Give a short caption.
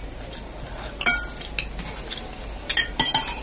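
Metal spoons and forks clinking against ceramic plates and a serving bowl during a meal: about a dozen irregular, sharp clinks, with quiet stretches between.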